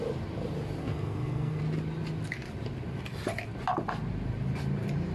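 A few light clicks and taps of hand tools being picked up and handled about three and a half seconds in, over a low steady background hum.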